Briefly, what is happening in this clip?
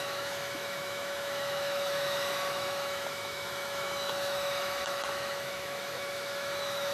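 Handheld UV curing lamp running with a steady hum and whir, swelling and easing gently as it is moved over the coated board, curing the epoxy grit coating.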